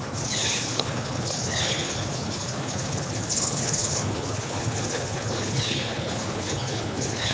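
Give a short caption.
Outdoor ambience of calling insects and birds.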